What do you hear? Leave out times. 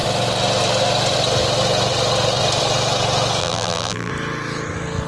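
Petrol engine of a walk-behind fodder reaper running steadily while its cutter bar mows grass.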